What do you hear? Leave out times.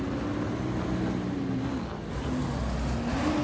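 Semi truck's diesel engine running and pulling, its pitch wavering up and down.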